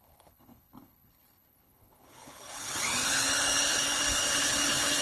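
Cordless drill with a 3/32 inch bit spinning up about two seconds in, then running with a steady high whine as it drills a pilot hole through a thin steel ruler into pine. A few faint clicks of handling come before it.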